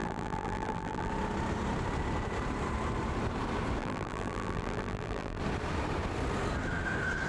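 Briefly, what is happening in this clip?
Sodi RT8 go-kart's engine heard on board at racing pace, its note rising slowly along the straights and dropping back into the corners, several times over.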